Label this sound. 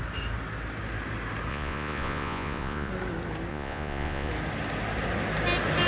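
truck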